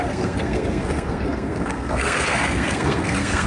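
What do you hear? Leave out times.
Wind rumbling on the microphone and water sloshing against the boat's hull.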